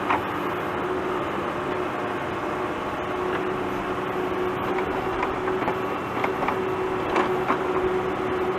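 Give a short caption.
Tractor engine running steadily while digging.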